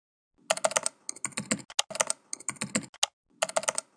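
Typing on a computer keyboard: rapid clicking keystrokes in about five short runs separated by brief pauses, starting about half a second in.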